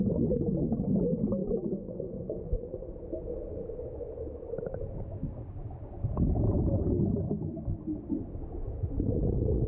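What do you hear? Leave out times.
Scuba diver breathing through a regulator, heard underwater: a short hiss on each inhale.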